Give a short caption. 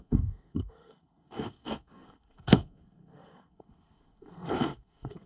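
Metal clicks, knocks and scrapes of an old electric motor being taken apart by hand.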